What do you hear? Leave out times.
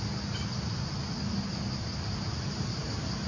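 Forest ambience: a steady high insect drone.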